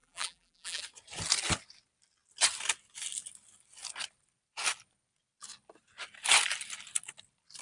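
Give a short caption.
Dry leaf litter, bark and soil crunching and scraping in short, irregular bursts as the ground is dug and poked through.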